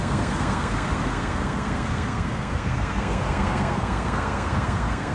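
Steady road traffic noise: a continuous rush of car engines and tyres on a city street.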